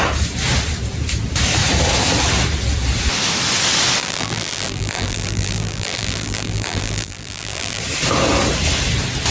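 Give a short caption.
Sharp clicks of a wig's hair clips being snapped open one by one, about six in all, with soft rustling of hair as the wig is worked loose and lifted off the head.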